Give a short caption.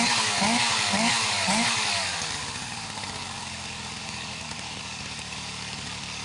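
Solo 611 Twin chainsaw engine idling steadily.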